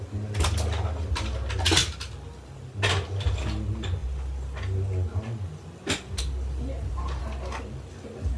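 Scattered faint knocks, clicks and rustles over a steady low hum, a handful of them louder than the rest.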